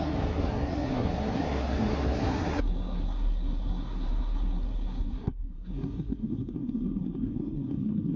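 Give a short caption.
Fighter jet noise from inside the cockpit.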